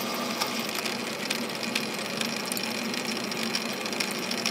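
Metal lathe running: a steady mechanical hum with frequent light ticks.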